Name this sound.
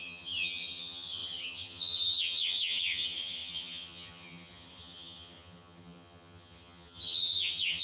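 bird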